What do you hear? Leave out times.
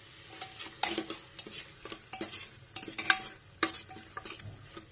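Steel ladle stirring thick carrot halwa in a metal pressure-cooker pot, knocking and scraping against the pot many times in an uneven rhythm.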